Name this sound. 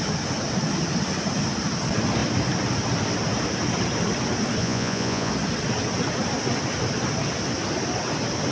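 river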